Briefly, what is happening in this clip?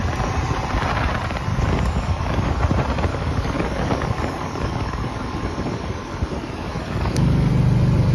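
Kawasaki Brute Force ATV engine running while riding.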